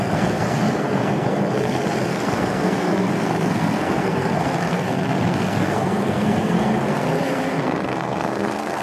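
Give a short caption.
Several demolition derby cars' engines running hard and revving, their pitches rising and falling over one another with no break.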